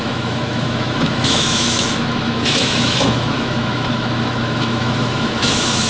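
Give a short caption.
Shanklin A26A automatic L-bar shrink-wrap sealer running through its packaging cycle.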